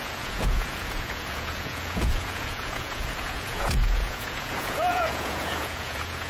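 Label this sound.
rain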